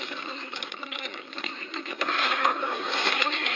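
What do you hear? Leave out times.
Freefall wind rushing and buffeting over the camera's microphone during a tandem skydive, a steady, dense, fluttering rush.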